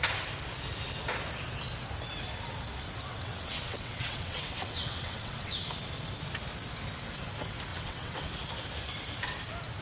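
An insect calling in a high, steady pulsing trill of about five pulses a second, with a few faint short chirps over it.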